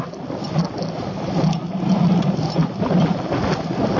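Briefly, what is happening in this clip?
Wind rushing and buffeting over a handlebar-mounted camera's microphone on a moving road bike, over a steady low hum from the rolling tyres.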